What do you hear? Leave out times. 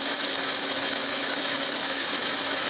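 Milling machine running steadily with a whine from its gearing, its cutter cutting a helical groove into a metal shaft.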